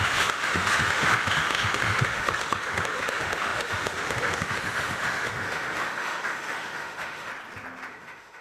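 Audience applauding, starting at once, then thinning out and fading away over the last few seconds.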